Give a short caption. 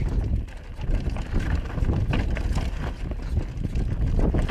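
Mountain bike descending a rocky trail: tyres rolling and crunching over dirt and rock while the bike clatters and rattles over bumps, with wind rumbling on the microphone.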